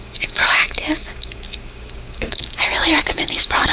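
A woman whispering close to the microphone, in two short phrases with a pause between them.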